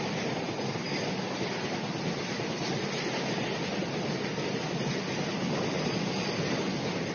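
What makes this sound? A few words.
train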